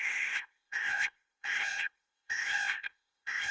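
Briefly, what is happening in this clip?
F1 junglefowl hen cackling ('kekek'), the lure call used to draw in males.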